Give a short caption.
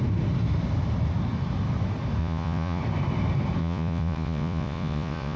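Jet airliner passing.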